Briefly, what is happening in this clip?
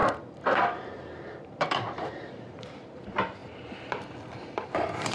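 Hands handling a metal hockey-card tin: a cardboard sleeve sliding off it.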